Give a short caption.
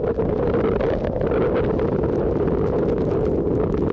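Hurricane-force wind and driving rain buffeting a moving car, heard from inside the cabin.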